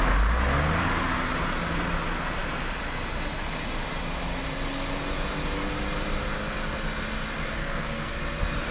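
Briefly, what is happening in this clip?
Road traffic passing on an open road: vehicles go by in waves that swell and fade.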